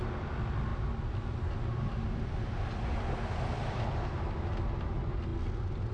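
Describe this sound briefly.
Steady low rumble of a bicycle ride: wind buffeting the camera's microphone over tyre noise on the path.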